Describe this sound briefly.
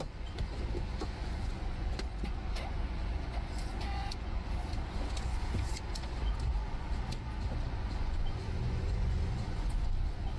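Car driving at low speed, heard from inside the cabin: a steady low rumble of engine and tyre noise, with a few brief clicks or knocks.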